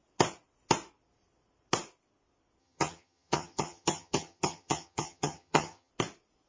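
Hairbrush tapping a small box, playing a 3/4 rhythm exercise. The taps come about half a second apart at first, with gaps for rests, then a quicker run of about four taps a second for the eighth notes, then slower taps again near the end.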